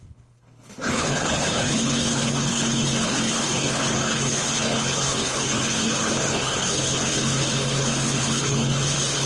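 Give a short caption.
Cordless reciprocating saw cutting through a fiberglass tub surround panel, running in three long stretches.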